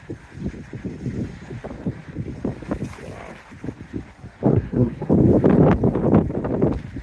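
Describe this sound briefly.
Wind buffeting the microphone.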